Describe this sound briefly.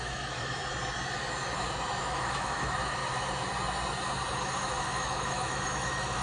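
Electric heat gun running steadily, a hiss of blown air over a low motor hum, as it shrinks plastic wrap around shampoo bars.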